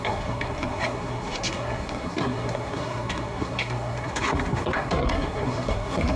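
Scattered knocks and scrapes of an LG window air conditioner's housing as it is handled and bumped into the camper wall opening, a single knock about two seconds in and a cluster of knocks about two-thirds through, over a low steady hum.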